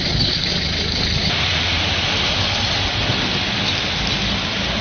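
Street traffic noise: a steady low rumble of engines with a hiss over it, the hiss growing brighter about a second in.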